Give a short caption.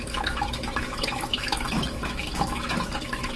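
Aquarium water trickling and splashing steadily, a continuous patter of small splashes.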